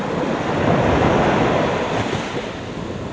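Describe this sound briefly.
Small Gulf of Mexico waves breaking on a sandy beach.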